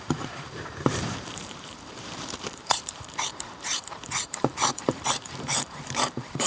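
Scissors cutting through soft deerskin leather: a run of short irregular snips and clicks with light rustling of the hide, and a sharper click near the end.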